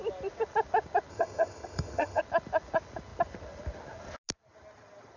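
A person laughing hard in a quick run of "ha" pulses, about five a second, dying away about three and a half seconds in. A second later a single sharp click, the loudest sound here, as the audio cuts out.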